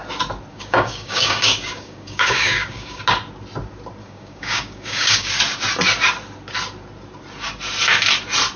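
Kitchen knife cutting thick raw carrots lengthwise on a cutting board: a series of short, irregular cutting and scraping strokes, the blade knocking the board now and then.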